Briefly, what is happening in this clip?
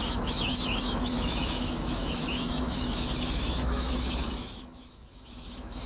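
Outdoor woodland ambience: a high insect drone and bird chirps over a broad rushing noise.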